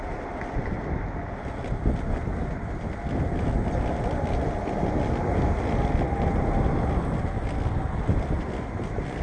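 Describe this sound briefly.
Skateboard wheels rolling on a concrete sidewalk, a steady rough rumble, with wind buffeting the microphone.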